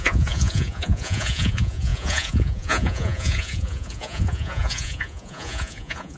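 Tomato juice dripping and trickling through a mesh sieve into a basin, with many small irregular drops and splashes, thinning out near the end. The tomatoes are being pressed by hand through the screen until only the skins are left.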